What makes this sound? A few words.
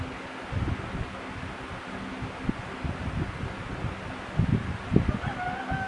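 rooster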